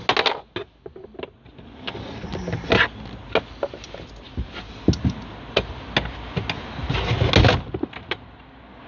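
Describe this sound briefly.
Irregular plastic clicks and knocks from a car's glove box being handled and worked loose by hand.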